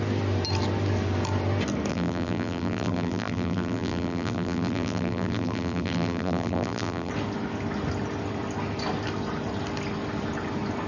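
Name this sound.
frying oil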